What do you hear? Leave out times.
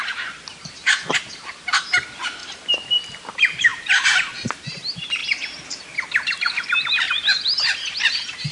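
A loud bird chorus of many species singing and calling at once, an absolute cacophony of overlapping chirps and trills.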